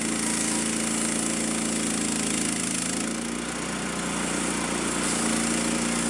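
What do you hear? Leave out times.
Portable band sawmill's gasoline engine running at speed while the band blade is pushed through a cedar log.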